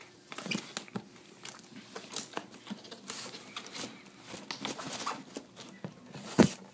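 Cardboard shoebox being handled and opened: irregular light taps, scrapes and rustles, with a louder knock just after the start and another near the end.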